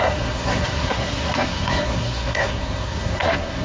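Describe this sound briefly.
Wooden chopsticks stirring and lifting just-boiled spaghetti in a shallow metal pan: irregular clicks and scrapes against the pan and wet noodle sounds, over a steady low rumble.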